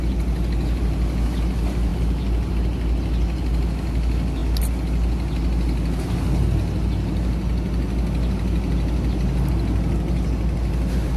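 Steady low rumble of a ship's engines running, mixed with wind rumbling on the microphone; one faint short tick about four and a half seconds in.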